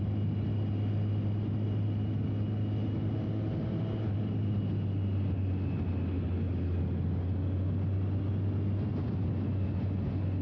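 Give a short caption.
Yamaha FJ1200's air-cooled inline-four engine pulling the bike along at a steady cruise, with a rush of wind and road noise.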